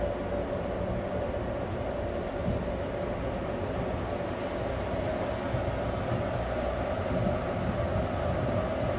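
Steady mechanical drone of a cruise ship's engines and machinery heard from its open deck: a constant hum over a low rumble.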